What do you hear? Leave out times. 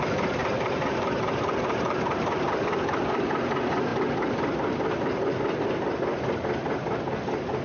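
Vintage farm tractor engines running at low speed as the tractors drive past one after another.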